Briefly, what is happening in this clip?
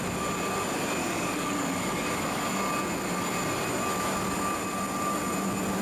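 A stationary electric train, a Chiba New Town Railway 9800 series, idling at the platform with a steady electrical hum and high whine from its equipment.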